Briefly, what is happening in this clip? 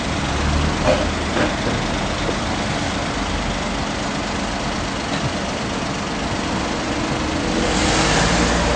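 A 1974 Kawasaki Z1A's air-cooled inline-four engine idling steadily through a Yoshimura four-into-one exhaust.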